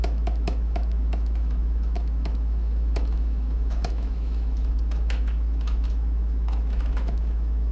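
Computer keyboard keys clicking irregularly in short runs and single taps, over a steady low hum.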